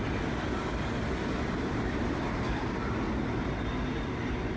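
New York City subway train pulling out of an underground station and running away down the track, a steady low rumble.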